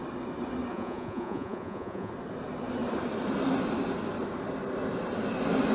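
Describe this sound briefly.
Intercity passenger coaches of a departing train rolling past close by.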